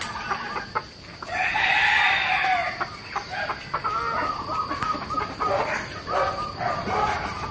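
A rooster crows once, a long arched call about one and a half seconds in, followed by chickens clucking in short repeated calls.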